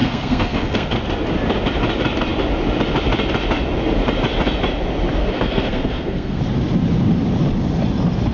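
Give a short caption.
Two steam locomotives double-heading a passenger train, working hard with rapid, regular exhaust beats and the rumble and clatter of wheels on the rails.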